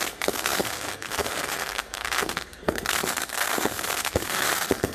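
A 500-gram Rip Curl consumer firework cake firing a rapid string of shots, about three a second, with a steady crackling hiss running under the reports.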